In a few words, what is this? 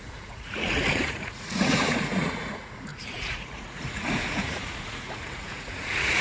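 waves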